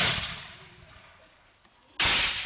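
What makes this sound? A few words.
musket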